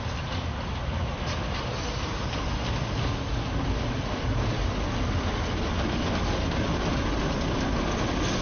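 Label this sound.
diesel locomotive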